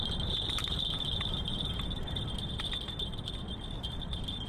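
Spinning fishing reel giving a steady high-pitched buzz while a hooked striped bass is played on the line, with a few light clicks. Wind rumbles on the microphone underneath.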